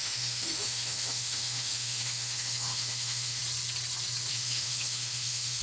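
Water running steadily from a tap, an even hiss with a low hum beneath it, and a single sharp click near the end.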